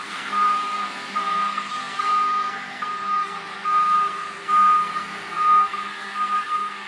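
Doosan forklift's warning beeper sounding a repeated high beep while the truck travels, over a low steady hum.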